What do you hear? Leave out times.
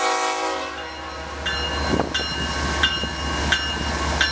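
Diesel freight locomotives rumbling slowly through a grade crossing, the lead BNSF unit sounding its multi-chime air horn in a series of about six blasts, long ones and one short. The crossing signal's bell rings steadily underneath.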